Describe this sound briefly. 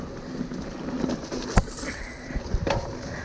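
Hardtail mountain bike running fast down a rough dirt trail: tyres rolling over dirt and the bike rattling over bumps, with wind on the microphone. Two louder, rougher stretches.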